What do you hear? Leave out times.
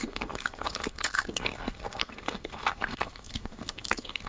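Close-up ASMR eating sounds: continuous wet chewing and biting of raw salmon sashimi and sea grapes, a dense run of small clicks and crackles.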